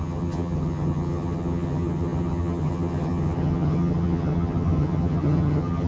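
Steady cabin noise inside an Airbus A320 in flight: a loud low rumble of engines and airflow. About three and a half seconds in, a steady hum drops out and the rumble changes abruptly, with the aircraft on its landing approach.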